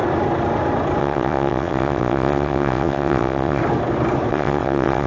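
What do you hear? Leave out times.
Heavy vehicle engine running steadily with an even drone.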